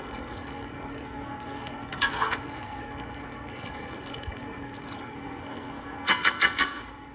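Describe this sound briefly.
Metal spoon stirring through cooked rice and ground beef in a pan, clinking against the pan a few times.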